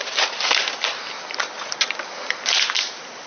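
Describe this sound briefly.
Packaging of an instant cup noodle being handled: plastic wrapping and seasoning sachets crinkling and rustling, with scattered clicks and taps as the paper lid is peeled back.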